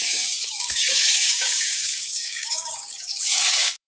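Steady hiss of heavy rain, with a few light knocks as fried baby potatoes are tipped from a pan into a pot of chicken with a metal spatula. The sound cuts off abruptly near the end.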